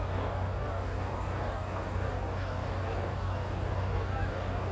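Steady outdoor background noise: a low, even rumble with a constant hum underneath and no distinct events.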